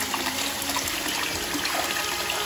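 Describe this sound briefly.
Hot spring water pouring from a bamboo spout into a rock-lined bath: a steady splashing trickle.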